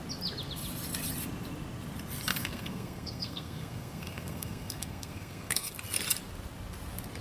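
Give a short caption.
Handling of a telescopic fishing rod and spinning reel: scattered clicks, taps and light rattles.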